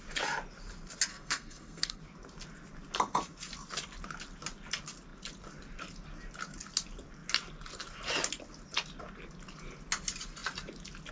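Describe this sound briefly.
A meal being eaten: irregular small clicks and knocks of dishes, with biting and chewing, scattered through the whole stretch.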